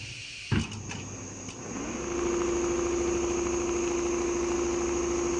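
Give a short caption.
Richpeace computerised multi-head leather sewing machine stitching car-upholstery leather.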